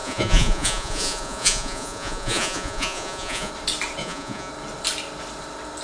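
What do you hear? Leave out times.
Close-miked eating sounds: wet chewing, lip smacks and the squish of fingers working soft rice on plates, a scatter of short wet clicks.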